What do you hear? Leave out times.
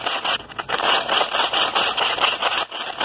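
Coarse 60-grit sandpaper rubbed by hand along the edges of a small walnut piece, rounding over the sharp corners: quick rasping back-and-forth strokes in runs.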